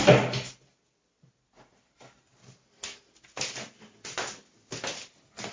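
A cat hanging its weight on a metal lever door handle: the handle and latch clatter and the door comes open, loudest about a third of a second in and over before the first second ends. From about three seconds in, soft footsteps on a wooden floor, roughly a pair every second.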